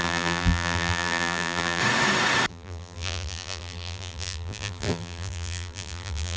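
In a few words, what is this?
sandpaper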